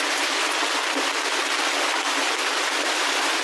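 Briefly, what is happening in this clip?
Steady forest rain: an even hiss of many falling drops with scattered individual drop ticks.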